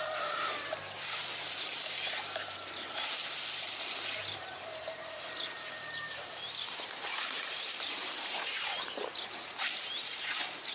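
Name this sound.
scythe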